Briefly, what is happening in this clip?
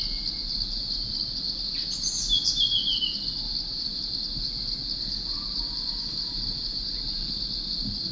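Forest ambience: a steady high-pitched insect drone with birds calling in short, falling chirps. A few sharp clicks sound in the first part.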